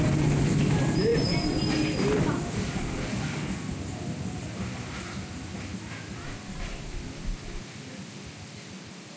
Bunyi no.5 motor lewat
motorcycle, motor, motorbike, engine